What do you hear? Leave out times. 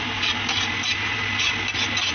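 A metal spatula stirring scrambled egg and onion in a hot kadai, with irregular scraping clinks against the pan over a steady sizzle of frying, and a low hum underneath.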